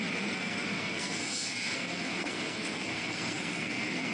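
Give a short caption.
Automatic car wash machinery running.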